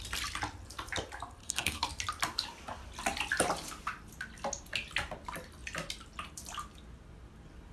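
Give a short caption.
Shallow bathwater in a bathtub splashing and dripping as ferrets move through it.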